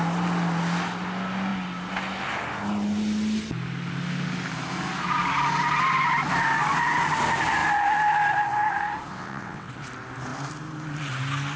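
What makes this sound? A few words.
rally car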